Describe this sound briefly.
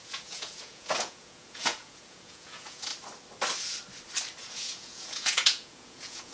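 Sheets of paper being leafed through and shuffled by hand: a run of irregular rustles and page flips.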